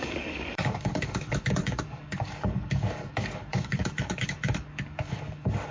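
Batter being whisked by hand in a mixing bowl, the utensil clicking rapidly and irregularly against the bowl, starting about half a second in and stopping shortly before the end. Before it, a steady hiss of rain on the camper.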